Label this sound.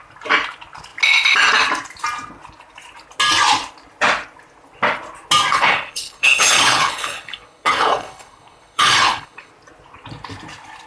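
spatula and wok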